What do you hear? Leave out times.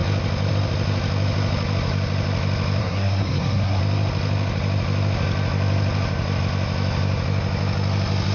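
1969 Oliver 550 tractor's four-cylinder engine running steadily at low speed.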